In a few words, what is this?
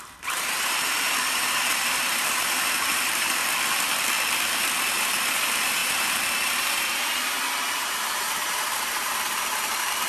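chainsaw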